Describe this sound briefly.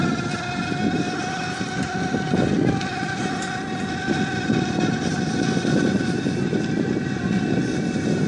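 iZip electric bike's 24-volt assist motor whining at a steady pitch over wind and tyre rumble, with a few sharp knocks along the way.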